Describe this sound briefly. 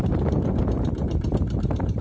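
Quick G1000 hand tractor's engine running steadily with a fast, even beat as the tractor works through deep, waterlogged paddy mud.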